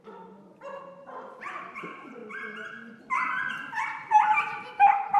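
A dog barking repeatedly in short, high-pitched barks, about two a second, growing louder a little past halfway.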